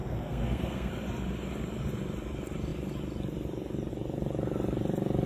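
A motor engine running and drawing nearer, growing louder from about four seconds in, over a low rumble of wind on the microphone.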